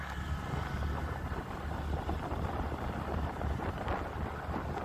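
Wind buffeting the microphone of a moving scooter: a steady low rumble, with the scooter's engine and tyre noise on the road beneath it.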